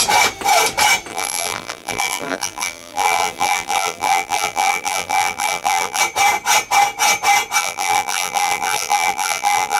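Hacksaw cutting a piece clamped in a bench vise, with quick, even back-and-forth strokes, about four a second. A steady ringing note runs under the strokes. The sawing stops briefly about one and a half seconds in, then goes on steadily.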